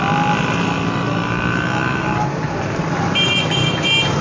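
Street traffic noise with an engine running steadily close by. Near the end come three short, high-pitched beeps.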